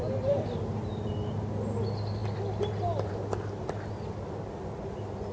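Distant, scattered voices of players calling across an outdoor football pitch, with a few faint sharp knocks around the middle, over a steady low hum.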